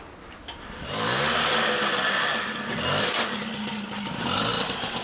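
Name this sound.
moped engine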